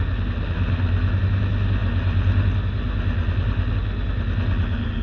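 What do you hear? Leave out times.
A radio-controlled model warship's motor running under way, recorded from on board.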